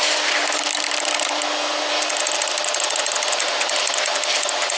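Hydraulic bottle jack under the front suspension being worked to lift the car, a fast run of small metallic clicks that comes in spurts and grows denser past the middle.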